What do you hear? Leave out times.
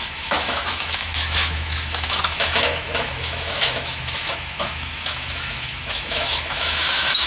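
Monitor packaging being handled.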